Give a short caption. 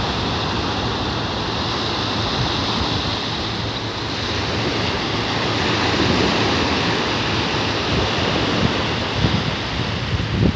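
Small surf breaking and washing up a sandy beach, a steady wash of noise, with wind buffeting the microphone in low gusts.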